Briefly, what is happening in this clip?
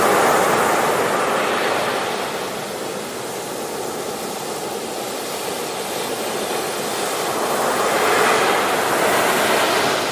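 Ocean surf.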